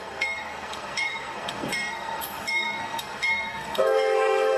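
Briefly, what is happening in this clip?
Freight-train diesel locomotive's air horn sounding for a grade crossing.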